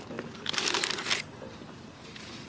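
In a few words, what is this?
rustling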